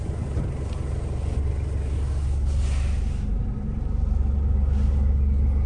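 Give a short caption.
The Hilux Surf's 1KZ-TE 3.0-litre four-cylinder turbo diesel idling, heard from inside the cabin, with a few sharp clicks from switches and trim.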